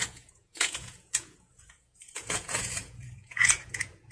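Metal garlic press crushing garlic cloves, with crunching and clicking of the press in several short bursts.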